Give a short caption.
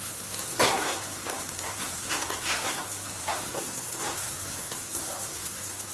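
Stuffed msemen flatbread frying in a hot pan.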